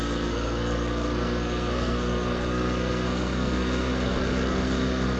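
BMW R1200GS Adventure's flat-twin boxer engine running at a steady, even pitch while riding along a dirt road.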